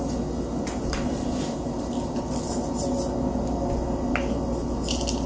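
Low steady room hum with a few faint, light clicks.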